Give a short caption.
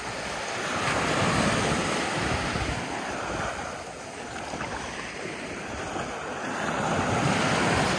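Small ocean waves breaking and washing up the sand at the water's edge.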